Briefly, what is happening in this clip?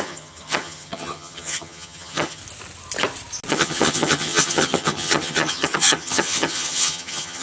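Cleaver chopping red chillies on a wooden cutting board.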